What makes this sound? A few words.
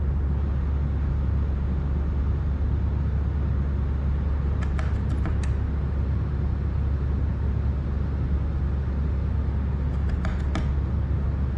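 room hum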